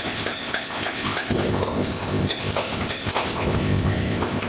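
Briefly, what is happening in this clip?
Excavator-mounted hydraulic breaker pounding limestone over the steady run of heavy diesel excavator engines, with sharp clinks and cracks of rock.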